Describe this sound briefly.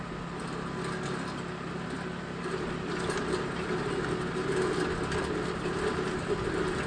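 RK 37 compact tractor's diesel engine running steadily, driving its three-point post hole digger as the auger drills into the ground and is lifted out.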